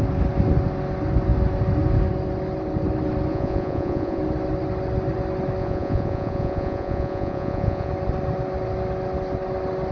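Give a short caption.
A diesel utility truck's engine running with a steady whine from the hydraulic system powering the Altec AA755 aerial boom and bucket as they move.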